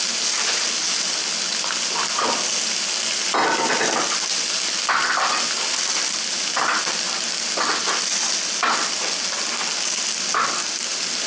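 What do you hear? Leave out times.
A bone-in beef rib steak and sliced vegetables sizzling on an electric contact grill: a steady high hiss with scattered pops and crackles.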